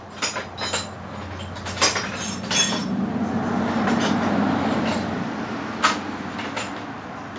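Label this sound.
knocks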